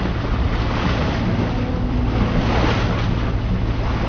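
Water rushing and splashing along a sailboat's bow as it moves through a light swell, with wind buffeting the microphone and a steady low drone of the boat's engine underneath: the boat is motor sailing.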